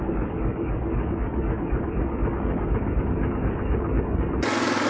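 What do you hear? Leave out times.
ATV engine running while the quad is ridden.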